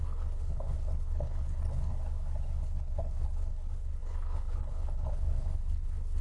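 A steady low hum, with faint irregular scratching and clicking from a fox digging in soil.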